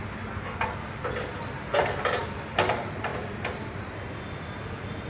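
A handful of short, sharp clicks and knocks, irregularly spaced, starting about half a second in and ending a little past the middle, over the steady low background of a high-voltage substation.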